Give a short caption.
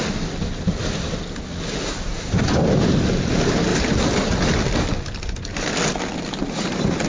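Plastic wrapping, bubble wrap and cardboard rustling and crinkling as things are pulled about in a dumpster, with wind gusting over the microphone.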